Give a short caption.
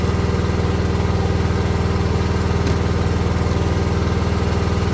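Small gas engine of a Wolfe Ridge 28-ton log splitter running steadily.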